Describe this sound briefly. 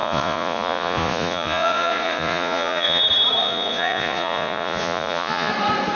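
A basketball being dribbled and bouncing on an indoor sport-court floor during a game.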